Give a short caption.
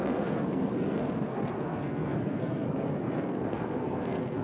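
Jet noise from a USAF Thunderbirds F-16C/D fighter climbing away: loud and continuous, with faint whining tones that slide slowly in pitch.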